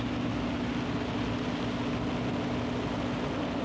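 A steady low mechanical hum under an even background hiss.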